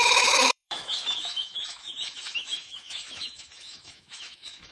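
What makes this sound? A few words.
kookaburra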